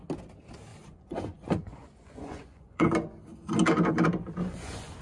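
Irregular clanks, knocks and rattles of a wheel and metal parts being handled and fitted onto a portable generator's steel frame, loudest in a cluster about two and a half to four seconds in.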